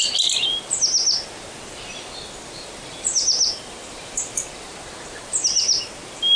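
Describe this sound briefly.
Several small songbirds chirping and singing.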